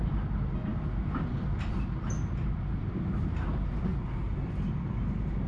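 Akita Shinkansen Komachi train running at speed, heard from inside the passenger car: a steady low rumble with a few faint clicks from the track.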